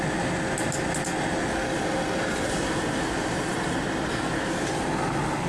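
A few light clicks, a cluster about half a second in and one more shortly after, over a steady hum with a faint steady tone. The servo rig is not running: it is not switched on.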